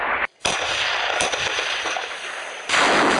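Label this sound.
rocket launcher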